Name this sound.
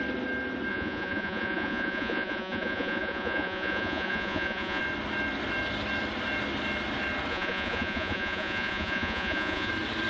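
diesel locomotive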